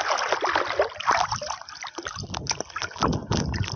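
Muddy water sloshing and splashing close by, in irregular splashes with no steady rhythm.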